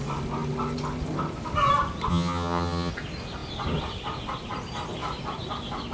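Chickens clucking softly, short clucks repeating about four times a second, with one louder call about one and a half seconds in.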